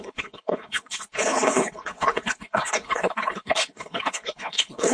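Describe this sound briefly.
Close-up slurping and chewing of sour and spicy noodles in broth: many quick wet mouth sounds.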